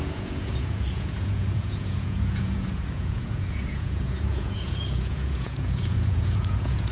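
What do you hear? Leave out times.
Outdoor ambience.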